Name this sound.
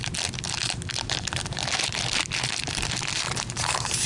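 foil wrapper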